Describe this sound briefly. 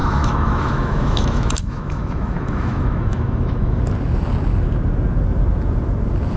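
Steady low outdoor rumble with no speech.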